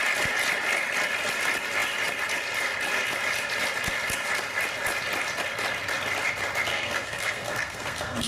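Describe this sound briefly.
Audience applause: many people clapping steadily.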